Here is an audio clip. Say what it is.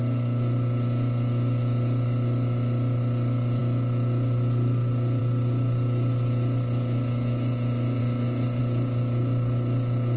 Sound effects > Objects / House appliances
MACHAppl-Samsung Galaxy Smartphone, CU Garburator, Turn On, Run, Off Nicholas Judy TDC
A garburator turning on, running and turning off.
Phone-recording, turn-off